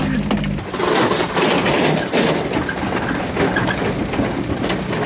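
Small car driving slowly on a rough dirt road, with a quick run of four or five loud knocks and rattles between about a half and two seconds in, then a steadier rumble.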